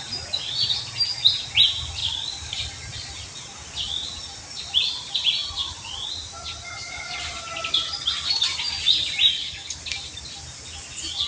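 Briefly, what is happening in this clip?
Many small birds chirping at once, a dense, unbroken run of short, high, falling chirps mixed with a few lower whistled notes.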